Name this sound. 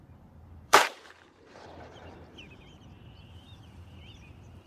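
gunshot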